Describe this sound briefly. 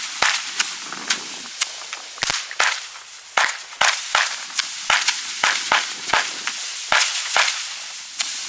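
Consumer fireworks, a firework battery firing a rapid run of shots.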